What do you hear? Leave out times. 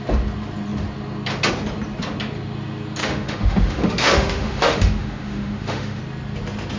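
Aluminum window frame knocking and scraping against the opening in a corrugated-metal wall as it is pushed into place, several separate knocks.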